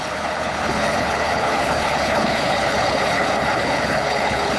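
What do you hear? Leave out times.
Heavy construction machine's diesel engine running steadily.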